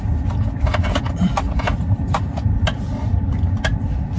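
Eating from a takeout container with a plastic fork: about ten sharp, irregular clicks and taps over a steady low rumble.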